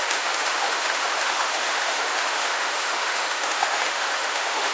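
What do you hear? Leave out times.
Steady rain falling: an even hiss with many scattered sharp ticks of individual drops striking.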